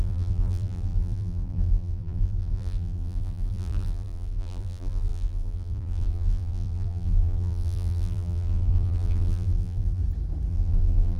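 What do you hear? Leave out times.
In-cabin road noise of a first-generation Ford Figo driving slowly over a rough dirt road: a steady low rumble from the tyres and suspension, with scattered light knocks and rattles over the bumps. The engine itself is very quiet.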